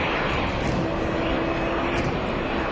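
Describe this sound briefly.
Jet engines of a Boeing 727 airliner as it comes in to land: a loud, steady rushing noise throughout.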